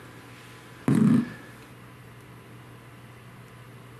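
A single short thump about a second in, over a faint steady low hum.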